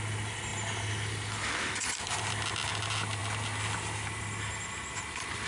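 Handling clicks of a camera being swung and adjusted on a tripod: a short cluster of sharp clicks about one and a half seconds in and two more single clicks near the end, over a low steady hum.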